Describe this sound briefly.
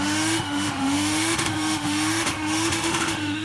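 A car engine held at high revs.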